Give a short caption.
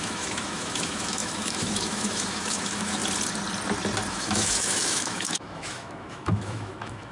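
Water running from a kitchen tap into a sink.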